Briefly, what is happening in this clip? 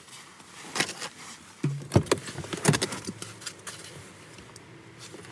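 Scattered clicks and rattles of small parts and a hand tool being handled at a Volkswagen Mk7's steering column while a replacement clock spring is fitted.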